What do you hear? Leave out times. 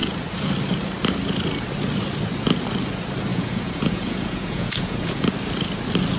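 A long-haired grey cat purring quietly and steadily while being stroked close to the microphone.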